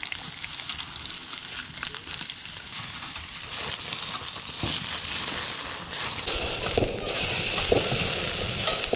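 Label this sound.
frying steak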